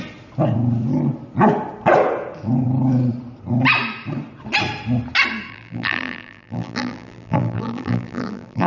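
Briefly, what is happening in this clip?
Corgi puppy barking.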